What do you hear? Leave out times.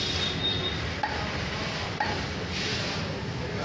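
Heavy cleaver chopping pieces of catfish on a wooden log chopping block.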